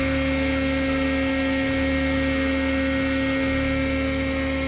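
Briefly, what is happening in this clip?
Hydraulic power unit running: its electric motor and hydraulic pump give a loud, steady whine.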